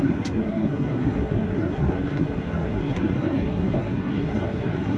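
Cabin noise of a Boeing 737-800 taxiing: a steady low rumble from its CFM56-7B engines at idle and its wheels rolling over the concrete, heard from inside the cabin. A couple of faint clicks come about half a second and three seconds in.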